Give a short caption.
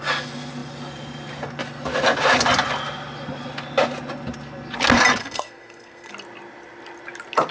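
Kitchen handling sounds: a plastic milk jug lifted out of a refrigerator and handled over a low steady hum.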